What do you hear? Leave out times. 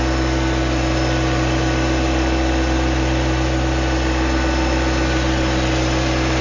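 Yanmar compact tractor's diesel engine running at a steady speed.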